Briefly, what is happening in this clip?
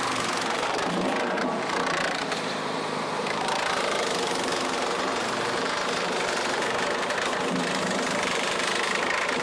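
Homemade wood chipper running steadily under load, its engine driving the cutter through a 2–3 inch piece of old oak, with chips blowing out of the discharge chute.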